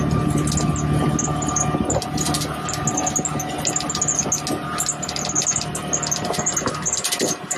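Side-by-side utility vehicle's engine running steadily while driving, mixed with wind noise and light rattling. The low engine note drops away briefly near the end.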